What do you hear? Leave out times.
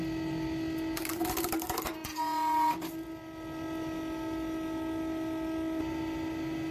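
Hydraulic press running with a steady motor hum as the ram bears down.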